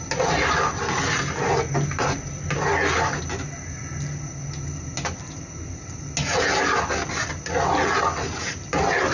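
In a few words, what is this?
spatula stirring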